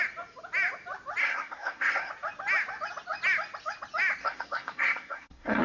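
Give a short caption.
Animal calls.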